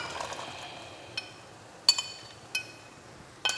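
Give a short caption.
Dry fusilli pasta tipped into a stainless steel pot of boiling water.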